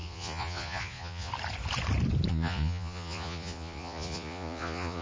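Steady low hum of an engine-driven water pump, with water running from its blue outlet pipe onto the mud. Wet squelches and splashes of mud being worked by hand are scattered through, loudest about two seconds in.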